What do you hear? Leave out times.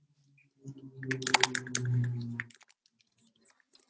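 Computer keyboard typing: scattered faint key clicks.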